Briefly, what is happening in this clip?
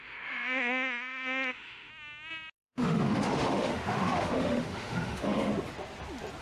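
Mosquito wing whine: a buzzing tone that wavers up and down in pitch, swelling and fading.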